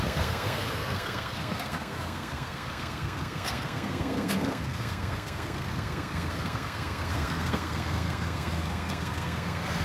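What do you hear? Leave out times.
Harvest machinery running steadily: the engine of a tracked rice-hauling crawler and a Kubota DC-105X combine harvester.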